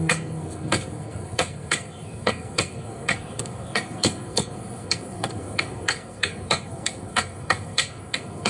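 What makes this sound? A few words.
hammer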